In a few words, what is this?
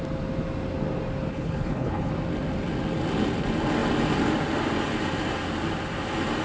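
leaf blower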